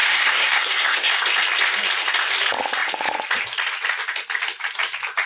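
Audience applauding: dense, steady clapping from a roomful of people that stops abruptly just before the end.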